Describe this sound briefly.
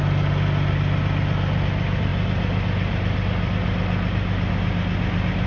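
Big-rig diesel engine idling steadily, a loud, even low hum.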